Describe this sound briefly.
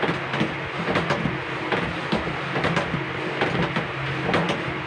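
Hands kneading a stiff lump of marshmallow-and-powdered-sugar fondant on a worktable.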